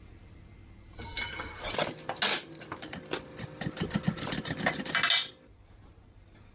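Socket ratchet on a long extension clicking as a tight plug is unscrewed from the block of a Kubota V1505 diesel engine, with metal clinks. The clicks come faster and faster, showing the plug has broken loose and is spinning out, then stop abruptly.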